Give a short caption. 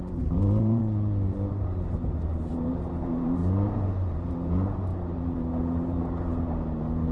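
2018 VW Golf R's turbocharged 2.0-litre four-cylinder, fitted with a cold air intake and a resonator delete.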